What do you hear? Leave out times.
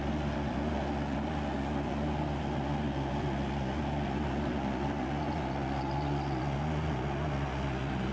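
Yanmar YM 348A tractor's diesel engine running steadily with a constant low hum.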